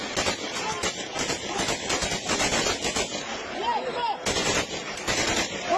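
Automatic weapons fired into the air in celebration, in rapid, near-continuous volleys of sharp cracks.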